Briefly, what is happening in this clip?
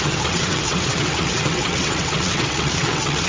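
Heidelberg Quickmaster DI Plus four-colour offset litho press running: a steady, loud mechanical rush with fine, rapid ticking as sheets feed through and land in the delivery.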